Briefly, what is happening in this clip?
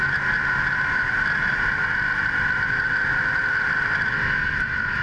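Asphalt modified race car's engine running hard at racing speed, heard from the car.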